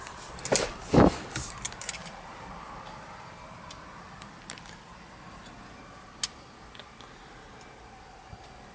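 Handling noise of someone climbing into the driver's seat of a parked Jeep Wrangler with the engine off: two knocks between a half and one and a half seconds in, with rustling and light clicks. Then a faint steady cabin background with one sharp click about six and a half seconds in.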